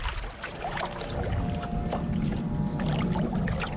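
Small waves lapping and splashing against the hull of a wooden sailing kayak under way, with irregular slaps over a steady low rumble of water and wind.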